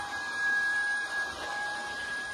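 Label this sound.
vacuum cleaner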